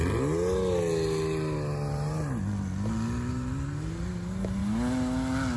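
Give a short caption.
Steady low engine and road drone of a vehicle cruising on the highway, heard from inside the cab.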